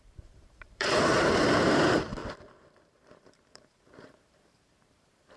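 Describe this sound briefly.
Underwater recording: a few sharp clicks.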